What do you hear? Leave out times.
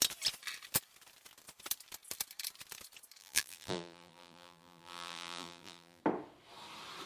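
A hand tool worked across wood.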